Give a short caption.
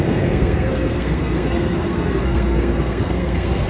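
Steady low rumble of a train standing at the platform.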